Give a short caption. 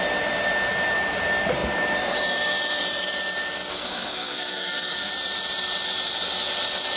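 CNC router with an automatic tool changer running, its spindle giving a steady high whine over machine noise.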